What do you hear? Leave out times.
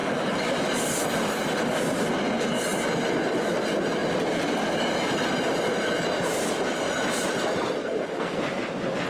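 NJ Transit single-level passenger coaches rolling past close by: a steady rumble of steel wheels on rail, with irregular clicks as the wheels cross rail joints.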